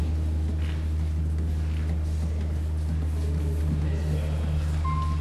Soundscapes > Indoors
Steps on the Floor and Blips - Biennale Exhibition Venice 2025
The sound of foot steps and some high frequency blips Sound recorded while visiting Biennale Exhibition in Venice in 2025 Audio Recorder: Zoom H1essential
biennale, blip, exhibition, field-recording, floor, granular, low-frequency, museum, step